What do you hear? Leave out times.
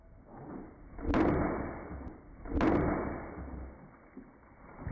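Baseball bat smashing a water-filled plastic gallon milk jug.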